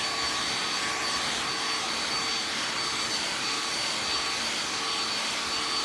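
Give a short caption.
Handheld hair dryer running steadily, blowing air with a thin steady whine over the rushing noise.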